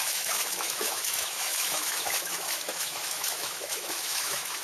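Swimming-pool water splashing and lapping: many small splashes over a steady watery hiss, a little louder in the first second or so.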